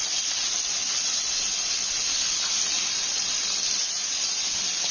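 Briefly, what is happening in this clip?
Marinated chicken frying in hot oil in a pan.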